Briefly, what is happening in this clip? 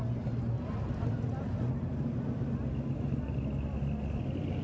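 Classic 1950s cars, Chevrolet Bel Airs among them, rolling past one after another at low speed.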